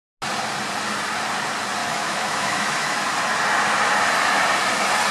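Steady, even outdoor noise hiss with no distinct events, cutting in abruptly just under half a second in.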